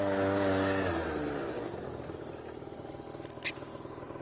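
Small quad bike engine held at high revs, then the throttle is let off about a second in and the revs drop away to a lower, quieter running. A single sharp click comes near the end.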